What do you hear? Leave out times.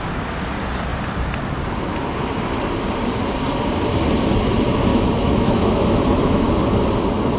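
Wind rumbling on the microphone over the wash of sea waves breaking and running up the sand.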